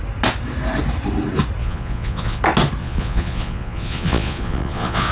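Taped cardboard shipping box being opened by hand. There are two sharp knocks of cardboard, about half a second in and near three seconds, then the flaps scrape and rustle as they are pulled apart.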